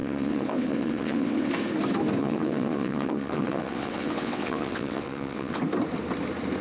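A paintball tank's motor running steadily as it drives, with its plywood body rattling and clattering constantly and a few sharper knocks.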